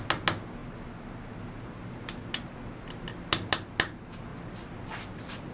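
Brass hammer tapping a punch to drive small drive screws into a lathe's headstock plate: sharp metallic taps in quick groups of two or three, the hardest strikes a little past the middle.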